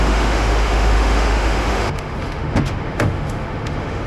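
Steady outdoor noise with a deep rumble, then after an abrupt change two sharp clicks about half a second apart as a car's door is unlatched and opened.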